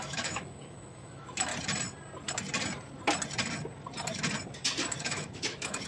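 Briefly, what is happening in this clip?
Wire-cut biscuit machine running, cutting mango biscuit dough into rounds onto a metal tray, with a fast, uneven run of metallic clicks and clacks.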